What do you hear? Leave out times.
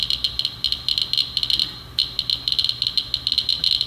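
Geiger counter clicking quickly and irregularly in bunches, its probe held close over a smoke detector's uncovered americium-241 source; the high count rate is the radiation from the source.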